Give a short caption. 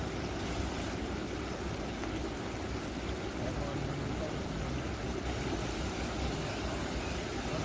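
Water running steadily through a concrete dam spillway.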